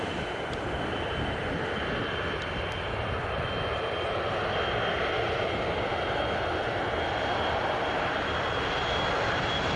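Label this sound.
airplane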